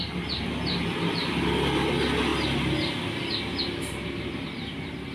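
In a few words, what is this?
bird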